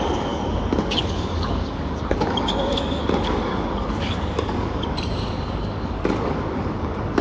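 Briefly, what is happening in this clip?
Tennis rally on a hard court.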